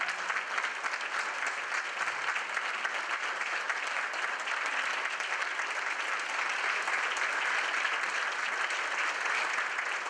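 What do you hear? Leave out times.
A large audience applauding, many hands clapping at once in a steady, dense ovation.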